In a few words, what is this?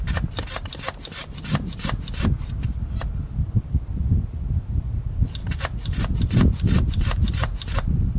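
hand pump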